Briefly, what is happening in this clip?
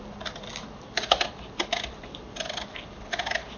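Small kitchen knife peeling a whole peach.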